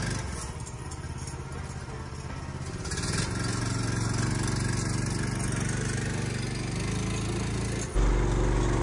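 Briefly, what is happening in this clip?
Harbor Freight Predator 420cc single-cylinder engine on a homemade bar stool kart, running under throttle with its engine speed rising and falling as the kart is ridden.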